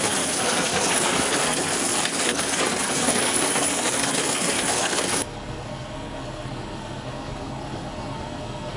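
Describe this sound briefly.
Simex TFC 400 hydraulic drum cutter on an excavator milling a tuff rock wall.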